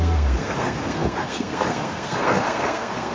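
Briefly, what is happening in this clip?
Skateboard wheels rolling over rough asphalt, with wind buffeting the microphone.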